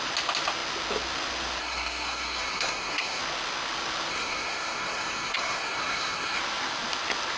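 A few sharp plastic clicks, a quick cluster under half a second in and single ones about two and a half and five and a half seconds in, from monitor buttons pressed to switch the display input, over a steady background noise of computer fans.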